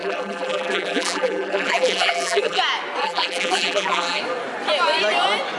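Several people talking over one another in a large room, a lively babble of chatter with higher excited voices.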